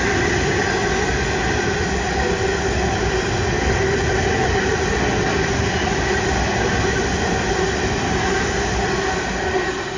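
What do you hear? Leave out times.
A long rake of coal hopper wagons rolling past: a steady rumble and rattle of steel wheels on rail.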